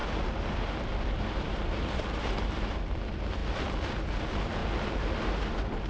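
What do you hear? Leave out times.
Torrential thunderstorm rain pounding on a car's windshield and roof, a loud steady roar heard from inside the cabin, with wind buffeting the car.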